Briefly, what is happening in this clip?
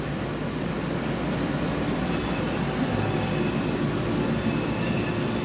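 R160 subway car pulling out of the station and running with a steady rumble.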